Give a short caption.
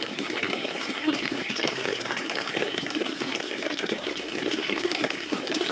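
Rain falling steadily into a puddle, drops splashing on the water surface.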